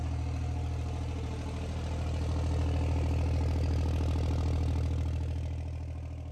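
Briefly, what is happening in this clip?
Ram pickup's engine running at a loud, steady idle just after starting.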